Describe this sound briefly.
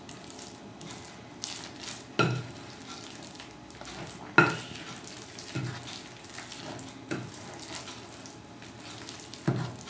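Zucchini bread batter being mixed by hand in a glass bowl: soft stirring and handling of the flour and wet mix, with occasional sharp knocks and clinks against the glass.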